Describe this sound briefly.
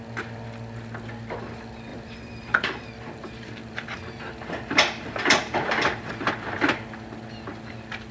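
Scattered sharp clicks and clatter of hands working at the front bumper of a Dodge Charger, loosening its fasteners.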